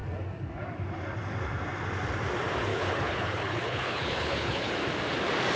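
Small waves breaking on a sandy beach, the wash growing louder as a wave rolls in and breaks near the end. A low wind rumble on the microphone runs underneath.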